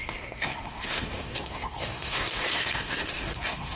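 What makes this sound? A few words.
leaf rustling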